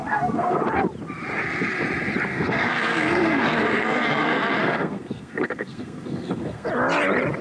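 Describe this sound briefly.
Vultures squabbling over a carcass with harsh calls.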